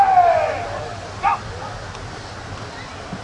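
A man's long shout falling in pitch, then a short second call about a second in, over low outdoor background noise.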